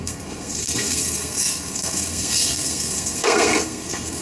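Dishes and utensils being handled in a kitchen: a few soft clinks and knocks, then a louder clatter about three and a half seconds in.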